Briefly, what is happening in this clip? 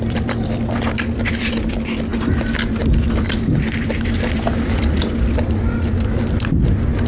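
Close-miked eating of puri (deep-fried bread) dipped in curry.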